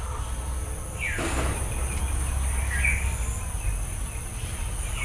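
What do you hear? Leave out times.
Outdoor garden ambience.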